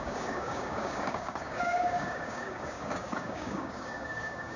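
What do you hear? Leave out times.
A 15-inch gauge miniature railway train passing close by.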